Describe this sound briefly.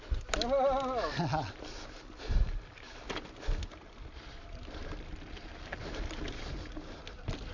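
Mountain bike rolling over rocky dirt singletrack: steady tyre and drivetrain rattle.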